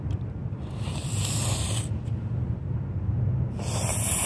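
A person blowing her nose hard twice, two hissing blasts of air about a second long each; her nose is running and clearing from eating spicy-hot food.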